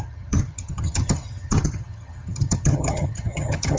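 Keys typed on a computer keyboard, an irregular run of keystroke clicks with a few louder strikes, as a folder name is entered.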